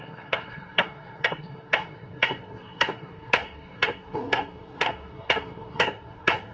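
Hammer tapping metal on metal at an even pace, about two ringing strikes a second, driving the thin primary lock ring down onto the splined shaft of a Mahindra tractor's PTO gearbox to seat it.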